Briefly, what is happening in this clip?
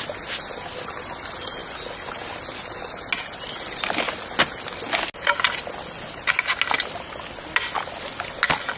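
Steady high-pitched insect buzz.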